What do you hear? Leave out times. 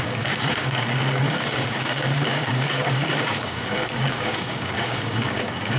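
Hand-cranked coil winding machine turning as copper magnet wire is wound onto an output transformer bobbin.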